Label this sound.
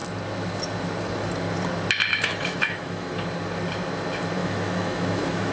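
washers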